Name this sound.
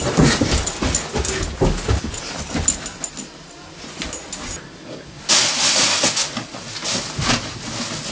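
handling noise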